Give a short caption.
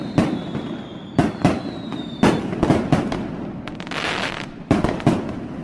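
Fireworks and firecrackers going off in a run of sharp, irregular bangs.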